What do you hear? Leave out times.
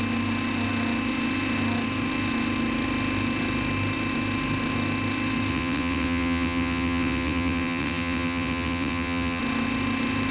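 Steady, unbroken drone of a radio-controlled helicopter's motor and rotor heard from a camera mounted on the aircraft in flight, holding one pitch.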